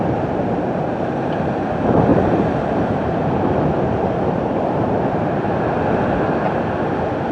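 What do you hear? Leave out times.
Sea surf breaking and washing over a rocky shore: a steady rush of water with several louder surges as waves come in.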